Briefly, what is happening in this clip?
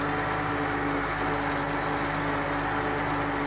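Farm tractor engine running steadily while pulling a field sprayer, heard from inside the cab.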